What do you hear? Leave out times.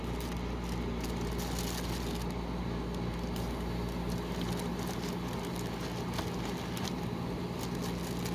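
Steady hum of a rolled-ice-cream machine's refrigerated cold plate running. Over it.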